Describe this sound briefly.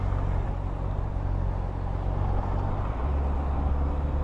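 Motorcycle engine running while riding along.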